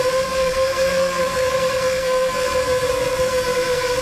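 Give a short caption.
Electric motor and propeller whine of an FPV model aircraft, picked up close by its onboard camera: a loud, steady high-pitched drone that wavers slightly in pitch as the throttle shifts, over a constant rush of air.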